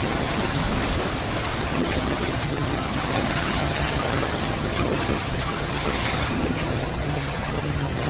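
Wind buffeting the microphone: a loud, steady rushing noise with a rumbling low end.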